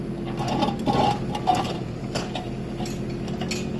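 Kubota micro excavator's small diesel engine running steadily under hydraulic load while the bucket digs, with scattered clinks and scrapes of the steel bucket against dirt and rock, busiest about a second in.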